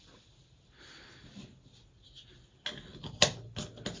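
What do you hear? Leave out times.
Scattered light clicks and taps of small painting tools and pots being handled on a hobby desk.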